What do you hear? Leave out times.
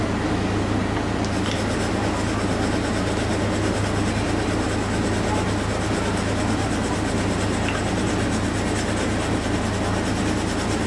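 Graphite pencil shading on drawing paper: a continuous soft scratching and rubbing, over a steady low hum.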